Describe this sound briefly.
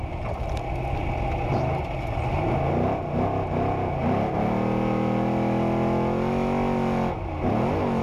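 A 900 hp Trophy Truck engine heard from inside the cab under hard throttle. The revs climb, drop sharply and climb again over and over as the truck accelerates, shifts and lifts through the track's turns.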